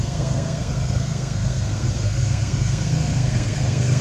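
Steady low droning hum with an even hiss above it, like a machine or engine running in the background.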